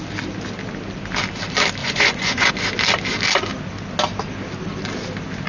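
A rolled taro-leaf roll being sliced on a boti, a fixed curved blade held down by the foot. Starting about a second in, about eight short cutting strokes follow in quick succession for roughly three seconds.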